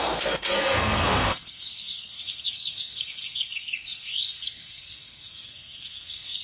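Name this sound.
birds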